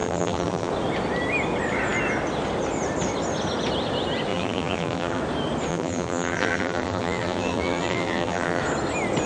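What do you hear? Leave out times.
Outdoor woodland ambience: small birds chirping and twittering over a faint steady background hiss, with a few lower calls now and then.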